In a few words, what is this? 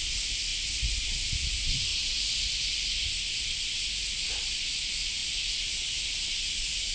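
cicadas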